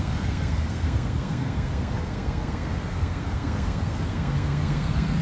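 Steady low rumble of road traffic, with a low engine hum coming up near the end.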